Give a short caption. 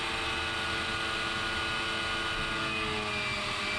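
Harrier II Plus jet engine heard from inside the cockpit: a steady multi-tone whine over rushing air.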